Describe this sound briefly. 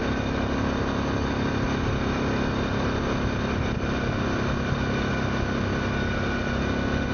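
ATV engine running steadily under way, heard close up from the machine itself.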